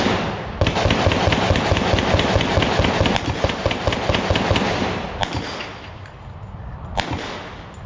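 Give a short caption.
Gunshots: a long rapid string of shots.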